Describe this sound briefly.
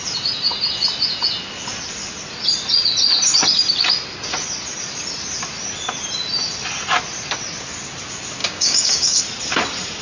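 Woodland ambience: birds chirping and trilling on and off, with a few sharp knocks.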